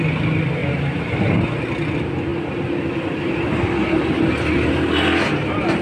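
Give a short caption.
Busy street noise: traffic running past, with car horns tooting a few times.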